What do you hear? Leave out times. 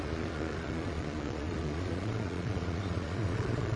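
Steady street traffic noise: engines running and passing, swelling and fading.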